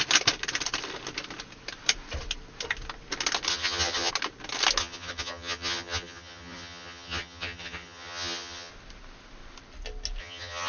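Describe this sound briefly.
Crinkling of plastic food packaging in repeated bursts while ingredients are handled over the pot.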